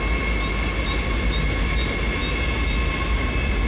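Siemens Desiro HC electric multiple-unit train running slowly towards the listener over the points. It makes a steady low rumble with a thin, steady high whine.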